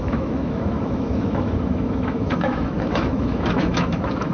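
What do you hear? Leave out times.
JCB backhoe loader's diesel engine running steadily under load while the backhoe bucket works through rocky landslide debris.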